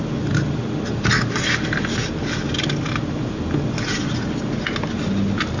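Plastic smart-plug housing being handled and turned in the hands: faint scraping and rubbing of plastic parts, with two sharp plastic clicks near the end.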